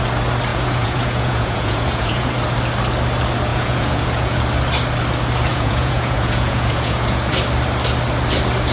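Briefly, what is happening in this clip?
Steady trickling of running water over a constant low hum, typical of a greenhouse hydroponic system's circulating pump and water flow.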